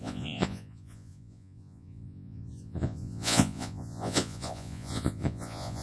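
Packing tape and cardboard of a shipping box being worked open by hand and with scissors: scattered sharp clicks and crackles, a quieter pause in the middle, then a quicker run of clicks as the tape seam is attacked.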